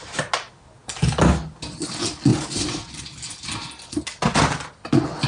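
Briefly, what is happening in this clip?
Raw prawns being handled and gathered up by hand in a stainless steel sink.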